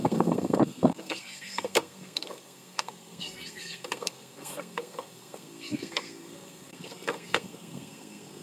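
Wooden stick stirring and scraping a thick sawdust-and-glue paste in a plastic tub, rapid strokes for about a second. Then a few sharp knocks of pine boards on a wooden workbench, with short high chirping calls in the background.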